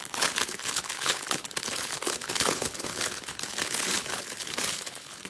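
Clear plastic packets of diamond-painting drills crinkling as they are handled and turned over, a dense run of small crackles that fades out near the end.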